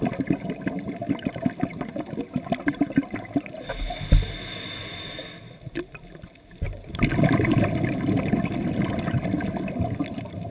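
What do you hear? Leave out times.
A scuba diver breathing through a regulator underwater.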